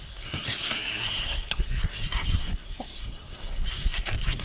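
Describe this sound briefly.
Sheep bleating, with wind rumbling on the microphone and a few knocks.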